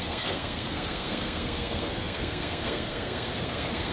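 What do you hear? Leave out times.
Steady running noise of food-processing plant machinery and conveyors.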